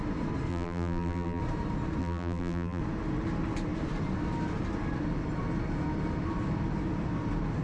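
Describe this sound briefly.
Steady cabin noise of a Boeing 787-10 taxiing, its Rolls-Royce Trent 1000 engines at idle: an even low rumble with a faint steady whine over it and a few light clicks.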